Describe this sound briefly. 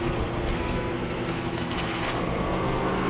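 Airboat engine and propeller running at a steady pitch, a continuous drone, with wind buffeting the microphone.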